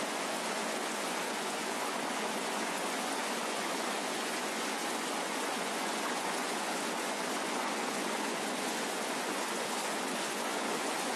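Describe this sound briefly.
Steady rush of a swollen, muddy river in flood, with heavy rain falling.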